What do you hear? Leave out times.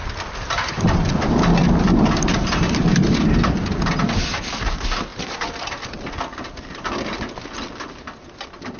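Heavy rain falling.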